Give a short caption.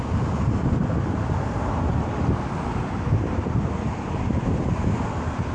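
Steady road traffic noise from a busy expressway, a continuous hum of passing cars with no single vehicle standing out, and wind rumbling on the microphone.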